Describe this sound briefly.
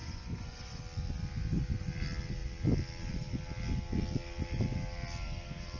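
Radio-controlled tow plane's motor and propeller droning steadily overhead as it pulls a glider aloft, with wind gusting on the microphone.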